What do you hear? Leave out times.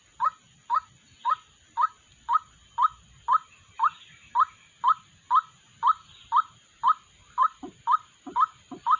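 White-breasted waterhen calling.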